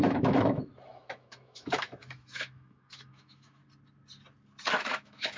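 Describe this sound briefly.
Handling noise from taking down an overhead cabin panel and a sheet of foil-bubble insulation.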